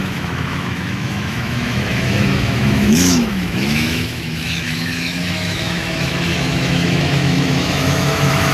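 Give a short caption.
Several four-cylinder street stock cars racing on a dirt oval. Their engines rev and pass close by one after another, so the pitch rises and falls as each car goes past.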